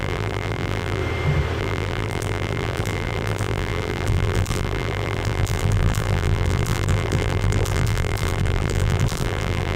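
Typing on a computer keyboard: scattered key clicks, sparse at first and coming thicker from about four seconds in, over a low steady hum.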